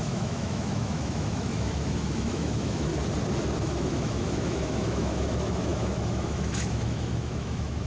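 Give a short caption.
Steady low rumble of wind buffeting the microphone.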